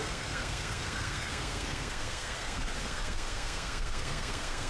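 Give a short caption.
A steady, even hiss of outdoor background noise.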